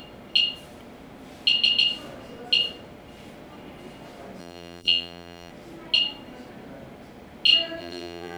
neoscenes: Geiger counter in museum